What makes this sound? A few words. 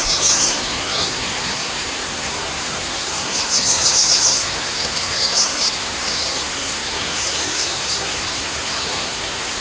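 outdoor ambience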